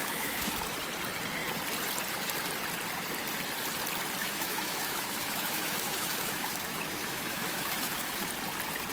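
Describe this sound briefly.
Running water: a steady, even rush that holds unchanged throughout.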